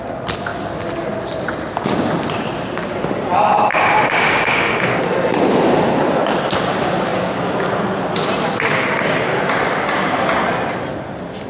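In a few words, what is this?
table tennis ball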